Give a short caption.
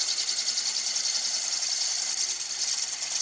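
A 5/8-inch bowl gouge cutting a spinning walnut bowl on a wood lathe: a loud rasping shear of wood with a fast, even pulse.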